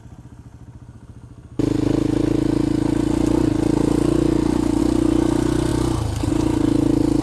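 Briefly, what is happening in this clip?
KTM 500 EXC-F single-cylinder four-stroke dirt bike engine running steadily at riding speed.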